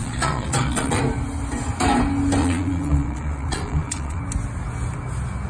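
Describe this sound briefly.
Steel cattle chute clanking and rattling.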